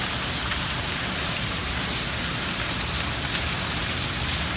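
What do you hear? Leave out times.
Courtyard fountains splashing steadily into a pool: an even hiss of falling water over a low rumble.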